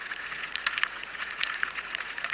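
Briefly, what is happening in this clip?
Lesser grain borers (Rhyzopertha dominica), adults and larvae, feeding inside barley grains, picked up by a high-sensitivity vibration recording: a dense, irregular crackle of tiny clicks over a steady hiss.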